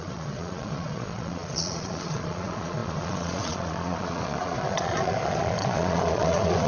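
Steady low rumbling background noise that grows louder in the second half, with a thin, high, steady whine above it and a few faint clicks.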